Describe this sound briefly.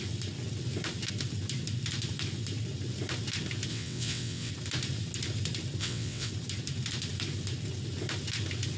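Fire crackling in a fireplace: irregular sharp snaps and pops over a low steady rumble of the flames.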